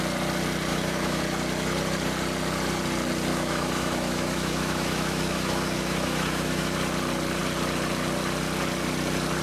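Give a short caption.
Small engine-driven water pump running steadily at a constant speed, drawing water through a large hose.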